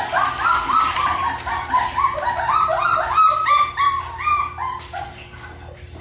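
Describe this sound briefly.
Three-week-old Great Bernese puppies whining and squeaking in rapid strings of short, high cries, in three bouts with quieter lulls between.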